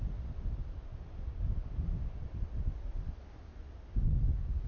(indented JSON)
{
  "title": "M.Lampis - Boat trip: from Civitavecchia to Cagliari 13 hour trip",
  "latitude": "39.88",
  "longitude": "10.87",
  "timezone": "GMT+1"
}